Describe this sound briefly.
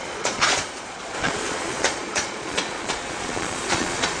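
Loaded open freight wagons of a coal train rolling past close by, wheels clattering over rail joints in a rapid string of sharp clicks.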